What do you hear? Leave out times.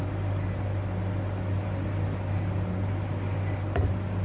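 Induction cooktop running under a stainless-steel wok of heating oil: a steady low electrical hum with fan noise, broken by three light clicks.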